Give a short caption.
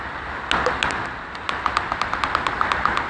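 A mountain bike rolling off rocks into shallow water: a few sharp knocks.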